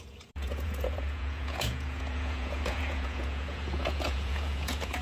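Countertop blender switched on about half a second in, its motor running steadily as it chops chunks of starfruit in water, with a few sharp knocks against the jar.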